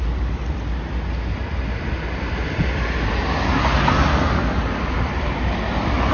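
City street traffic: vehicles passing, with a rushing tyre noise that swells to a peak about four seconds in and again near the end, over a steady low rumble.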